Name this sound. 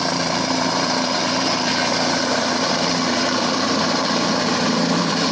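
helicopter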